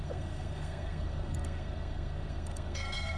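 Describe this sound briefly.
Steady low rumble of a heavy vehicle's engine idling.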